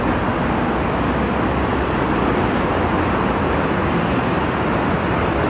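Steady road traffic noise from cars on the street beside the sidewalk, an even rumble with no distinct events.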